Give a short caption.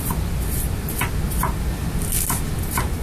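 A metal cleaver mincing diced onion on a wooden cutting board.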